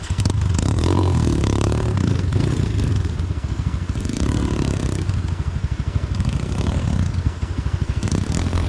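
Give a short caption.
Engine of an off-road motor vehicle running while driving over rough ground, its revs rising and falling again and again, with rattling and clatter.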